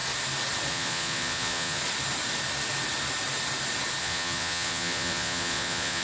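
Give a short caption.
Handheld blow dryer running steadily, blowing air over a wet Pomeranian's coat, with a thin steady whine over the rush of air.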